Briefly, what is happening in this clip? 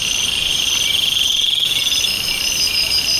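Outdoor night chorus of calling animals.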